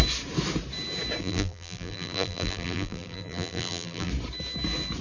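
Rustling and knocking as a faux-leather car seat cover and its straps are handled and tucked under the seat, with a thump just after the start.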